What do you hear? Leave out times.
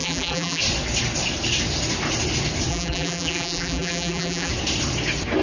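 Water rushing into a Maytag Commercial Technology top-load washer through its OXI dispenser inlet valve, opened in the diagnostic component test.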